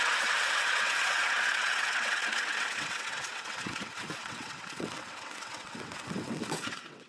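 Wood pellets pouring from the hopper clean-out chute of a Pit Boss vertical pellet smoker into a plastic bucket: a steady rush that thins into separate clatters in the second half and stops near the end as the flow runs out.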